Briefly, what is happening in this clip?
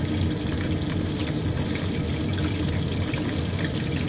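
Chicken skin coated in tapioca starch deep-frying in oil in a stainless steel wok over medium heat: a steady sizzle with scattered pops, as the oil spits around the skin that went in cold from the fridge. A metal ladle stirs the pieces.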